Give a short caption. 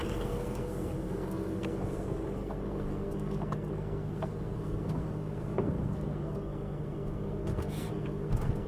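VW Crafter camper van's engine running steadily at low speed, heard from inside the cab, with scattered light clicks and ticks.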